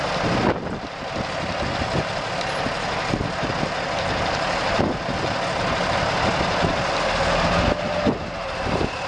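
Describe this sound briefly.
Kenworth feed truck's diesel engine running at idle, steady throughout.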